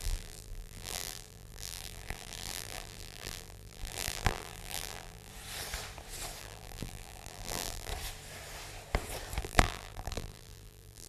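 Wooden spoon stirring a stiff, floury rye-flour dough in a plastic mixing bowl: repeated soft scraping strokes, with a few sharp knocks of the spoon against the bowl.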